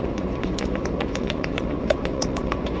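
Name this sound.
plastic bottle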